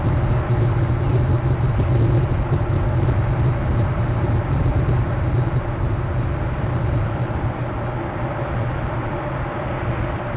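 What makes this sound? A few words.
rumble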